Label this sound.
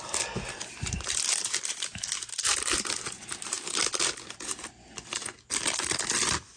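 card wrapper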